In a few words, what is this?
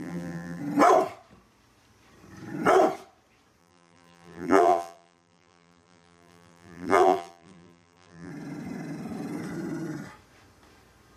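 dog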